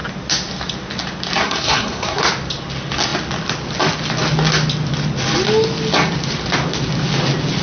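Scissors snipping through bubble wrap and paper-wrapped parcel packaging, the plastic crinkling and crackling in irregular sharp clicks.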